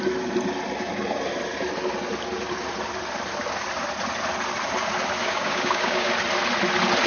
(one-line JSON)
{"title": "béal à Peypin d'Aigues - eau dans le béal", "date": "2017-07-19 11:30:00", "description": "l'eau s'écoule dans un béal qui traverse le village\nThe water flows in a béal which crosses the village", "latitude": "43.79", "longitude": "5.57", "altitude": "400", "timezone": "Europe/Paris"}